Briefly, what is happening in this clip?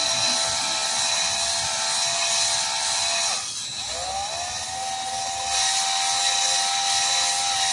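Cordless DeWalt drill motor whining steadily as it spins a cylinder hone up and down inside a cast-iron engine cylinder bore, with a light scraping of the hone on the bore wall. This is deglazing the bore to give a 45-degree crosshatch for new piston rings.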